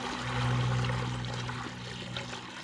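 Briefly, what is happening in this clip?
Liquid poured into a rusty steel radiator tank lying on the ground, first in short pours from a plastic jug.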